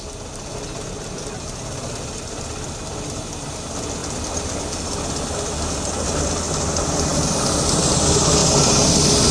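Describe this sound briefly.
Electric rack-railway train passing close by on the next track, heard from a moving carriage.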